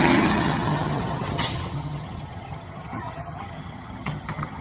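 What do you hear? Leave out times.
Diesel engine of a Labrie Automizer automated side-loader garbage truck, revving in swells as it works and moves along the street, with air-brake hisses and several sharp knocks.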